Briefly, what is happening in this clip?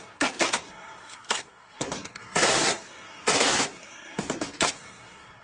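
Vehicle-mounted heavy machine gun firing repeated bursts of rapid shots, mostly short.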